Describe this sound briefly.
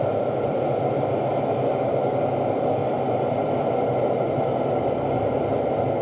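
Steady, unbroken blowing noise, like a large fan or blower running evenly, with a faint steady hum in it.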